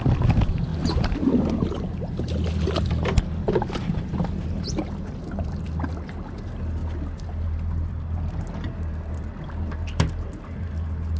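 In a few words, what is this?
outboard motor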